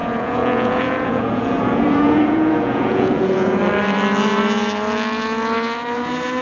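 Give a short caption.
BMW 3.0 CSL (E9) race cars' straight-six engines under hard acceleration as they pass one after another.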